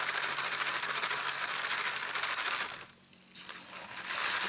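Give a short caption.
A white cup handled right against the microphone, making a dense, rapid scratching and rattling.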